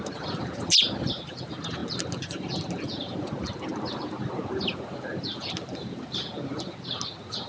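A flock of Eurasian tree sparrows chirping in many short, high notes while they feed, with one loud chirp close by about half a second in.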